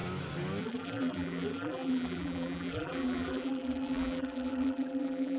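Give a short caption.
Snowmobile engine under way.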